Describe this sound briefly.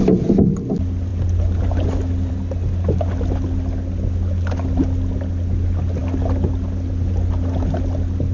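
Steady low hum of a small electric motor on a bass boat.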